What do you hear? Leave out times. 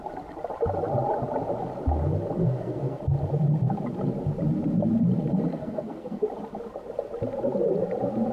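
Muffled underwater sound picked up by a camera held below the surface: water swirling and bubbles gurgling as a snorkeler swims, with a few scattered clicks.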